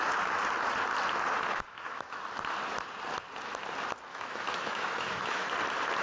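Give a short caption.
Congregation applauding, a dense patter of many hands clapping.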